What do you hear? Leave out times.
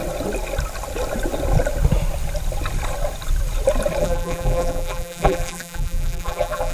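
Muffled underwater sound heard through an action camera's waterproof housing: continuous low gurgling and sloshing of sea water around the case, with a faint rumble underneath.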